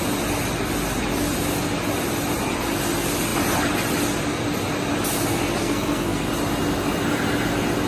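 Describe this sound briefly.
Hot-forging plant machinery running.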